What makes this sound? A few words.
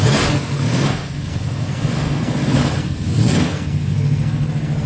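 car engine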